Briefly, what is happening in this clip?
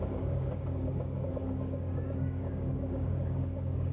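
Boat engine running with a steady low drone, as a small motor launch crosses the harbour.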